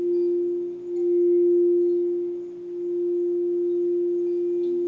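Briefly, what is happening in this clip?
Quartz crystal singing bowls ringing as several overlapping sustained tones.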